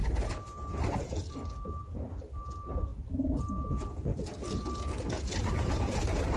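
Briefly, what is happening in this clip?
Young racing pigeons cooing softly in the loft.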